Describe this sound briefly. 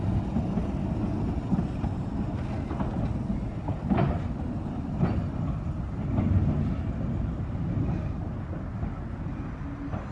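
Narrow-gauge steam locomotive Southern E762 "Lyn" moving off with its carriages, a low running rumble throughout.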